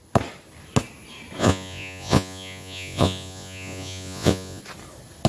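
A hand slapping a football spinning on a pen tip to keep it turning: seven short, sharp slaps about once a second.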